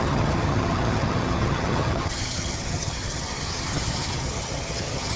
1, place des rencontres 26500 bourg-les-valence